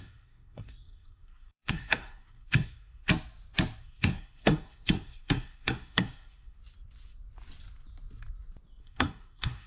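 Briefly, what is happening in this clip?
Bamboo being cut by hand.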